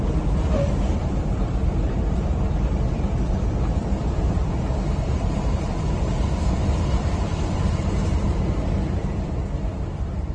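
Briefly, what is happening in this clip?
Mercedes-Benz OH 1626 NG coach's diesel engine and road noise, a steady low rumble heard from inside the cabin at speed.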